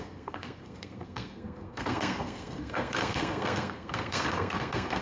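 Paper gift bag being handled: a few light clicks at first, then dense crinkling and rustling from about one and a half seconds in.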